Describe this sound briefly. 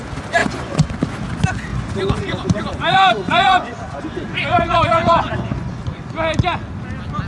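A soccer ball is kicked on an artificial-turf pitch.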